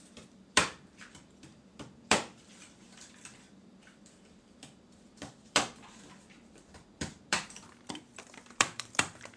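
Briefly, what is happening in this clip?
Lumps of forge charcoal being chopped small with a short broad blade on a wooden block: irregular sharp, clinking cracks, sometimes single and sometimes several in quick succession.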